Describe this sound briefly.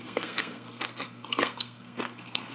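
Close-up mouth sounds of someone eating breaded fried catfish: irregular crunching, biting and wet chewing clicks throughout, as she picks the fish apart with her fingers. A steady low hum runs underneath.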